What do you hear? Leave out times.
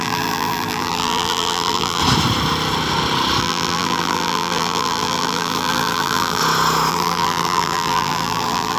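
Small engine of a walk-behind concrete power trowel running steadily as its blades float and smooth a fresh slab, the engine speed rising and falling a few times.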